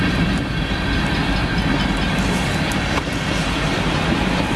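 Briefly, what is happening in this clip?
Diesel locomotive horn sounding a chord of several steady notes.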